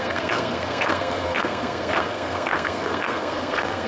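Footsteps of a person walking at a steady, even pace, about two steps a second.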